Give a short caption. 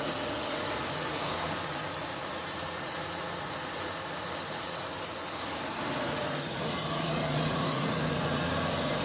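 John Deere 4039 four-cylinder diesel engine in a portable air compressor running steadily, its tone shifting a few times.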